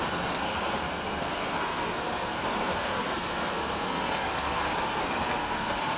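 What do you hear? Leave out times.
Heavy summer downpour: a steady, dense hiss of rain falling hard.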